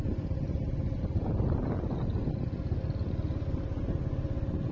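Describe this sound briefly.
Motorbike engine running while riding, with wind noise on the microphone.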